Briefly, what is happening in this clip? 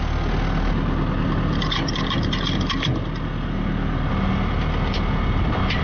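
New Holland T2420 compact tractor's diesel engine idling steadily, with scattered sharp metallic clanks and clicks from the rotary mower being hitched to the three-point linkage.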